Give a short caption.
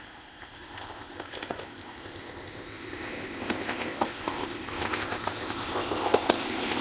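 Mercedes-Benz G500's V8 engine pulling the SUV slowly up a rocky track, growing steadily louder as it approaches, with tyres crunching and popping over loose stones.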